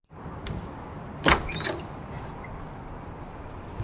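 Ambient sound inside a city bus: a steady rumble with a constant high whine. A sharp clunk comes about one and a half seconds in, followed by a lighter knock.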